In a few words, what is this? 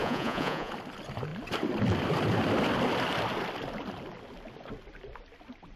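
fish splashing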